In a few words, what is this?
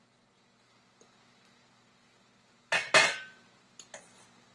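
pan lid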